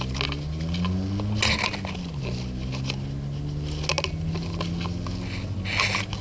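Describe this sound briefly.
Water splashing and rustling as hands grope underwater among roots and grass in a shallow river bank.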